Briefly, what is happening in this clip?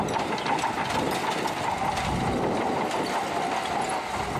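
Shantui DH17 crawler bulldozer at work pushing sand: its diesel engine running steadily under load, with the metallic clatter of its steel tracks.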